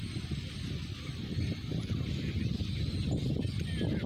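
Low, uneven rumble of wind buffeting an outdoor phone microphone, gusting a little stronger near the end.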